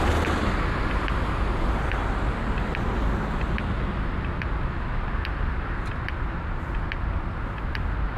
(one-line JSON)
{"title": "essen, freiheit, clicking traffic signs", "date": "2011-06-09 22:27:00", "description": "A clicking row of traffic signs beating the traffic noise\nProjekt - Klangpromenade Essen - topographic field recordings and social ambiences", "latitude": "51.45", "longitude": "7.01", "altitude": "87", "timezone": "Europe/Berlin"}